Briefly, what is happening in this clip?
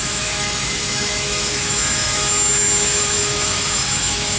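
TREX 450 electric RC helicopter hovering: the steady whine of its brushless motor and the whir of its rotor blades, with several constant tones held throughout.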